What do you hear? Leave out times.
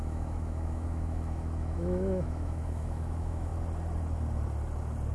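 Motorcycle engine running steadily at low road speed, a low even drone, on a Honda Monkey 125 whose clutch is slipping so badly that it can barely move under its own power.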